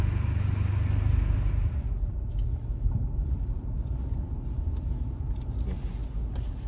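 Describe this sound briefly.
Car engine and road noise heard from inside the cabin.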